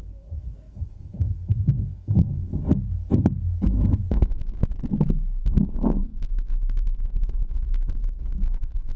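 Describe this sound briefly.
Muffled low rumble with many small knocks and thuds, picked up through a GoPro's sealed waterproof housing as it is jostled and buffeted.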